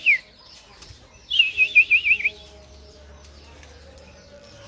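Oriental magpie-robin singing: a short two-note whistled phrase at the start, then a second phrase of about six quick rising-and-falling whistled notes about one and a half seconds in.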